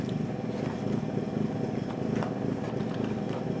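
Steady mechanical rumble of road works outside, a jackhammer breaking up the road, with a few faint clicks from a model airplane box being handled.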